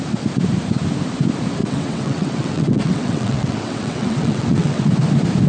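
Wind blowing on the microphone: an uneven low rumble with louder gusts near the start and about two and a half seconds in.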